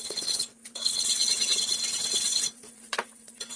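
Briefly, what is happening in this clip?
Steel parts of a bench vise worked by hand: the screw and handle turning in the body and the movable jaw's slide bar sliding in the body, in stretches of rasping, clinking metal on metal with short pauses. A steady low hum runs underneath.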